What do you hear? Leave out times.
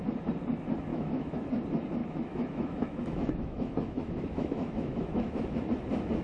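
Hunslet Austerity 0-6-0 saddle-tank steam locomotive working a train at speed: steady chuffing from its exhaust mixed with the carriage wheels clattering over rail joints, heard from an open carriage window.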